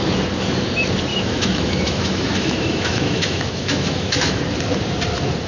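Young ducklings with a few faint, short high peeps over a quiet background, with scattered sharp clicks now and then.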